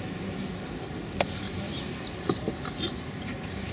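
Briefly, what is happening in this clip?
Small birds chirping.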